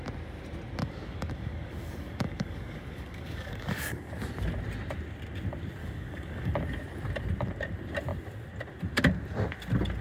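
Low outdoor rumble on a handheld phone microphone, with scattered light clicks and knocks of handling as the phone is carried along; the sharpest knocks come about three and a half seconds in and again near the end.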